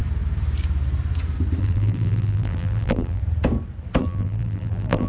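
A cleaver chopping meat on a block, sharp strikes about two a second with a short metallic ring, starting about two and a half seconds in. Under them runs a steady low engine rumble.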